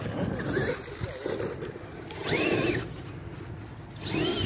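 Electric RC truck motor whining as it revs up and back down, twice: about two and a half seconds in and again near the end, over a steady low rumble.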